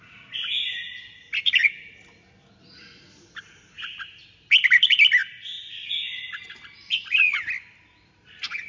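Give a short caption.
Red-whiskered bulbul singing.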